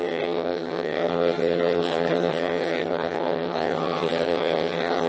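Crowd chatter: several voices talking over one another in the background. About a second in, a short steady pitched sound is held twice.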